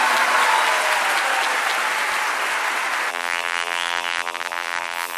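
Theatre audience applauding, the clapping slowly dying down.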